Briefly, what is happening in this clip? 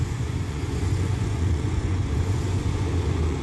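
Diesel passenger train standing at a station platform with its engines running, a steady low hum. After a break, an SRT QSY diesel-electric locomotive pulls a train in, its rumble growing louder.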